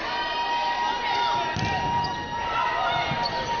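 Volleyball rally in an arena: one sharp ball hit a little under two seconds in, over low crowd noise, with a thin steady tone held through most of it.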